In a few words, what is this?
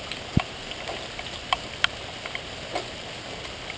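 rain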